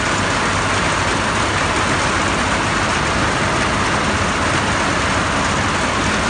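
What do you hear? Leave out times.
Tân Việt engine-driven rice threshing machine running steadily as bundles of rice stalks are fed into it: a constant mechanical drone under a dense, even rushing hiss.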